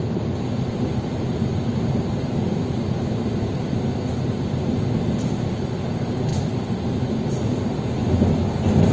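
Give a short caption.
Electric commuter train running at speed between stations, heard from inside the carriage.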